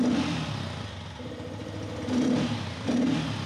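Motorcycle engine fitted with a UNI aftermarket air filter, idling and blipped on the throttle: one short rev just after the start, then a quick pair of revs near the end.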